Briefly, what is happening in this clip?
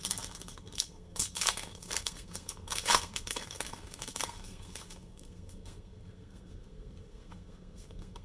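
A Pokémon trading-card booster pack's foil wrapper being torn open and crinkled.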